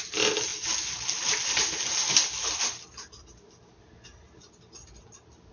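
Thin plastic crinkling and rustling as disposable plastic cups are handled. It runs for about three seconds and then stops.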